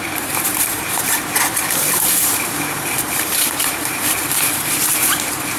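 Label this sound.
hand sewing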